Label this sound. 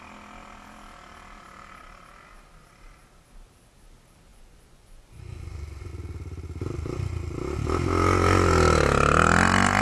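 dirt bike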